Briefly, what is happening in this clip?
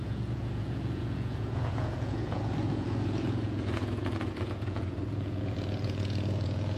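Traffic on the road beside the camp.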